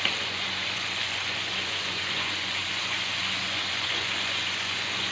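Chicken frying in oil in a pan, a steady sizzle, over a steady low hum, with a light tap just after the start and another near the end.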